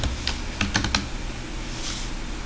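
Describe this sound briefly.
Typing on a computer keyboard.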